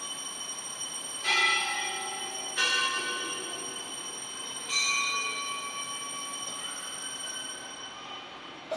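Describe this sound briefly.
Altar bells ringing for the elevation of the chalice at the consecration of the Mass: a steady high ringing goes on throughout.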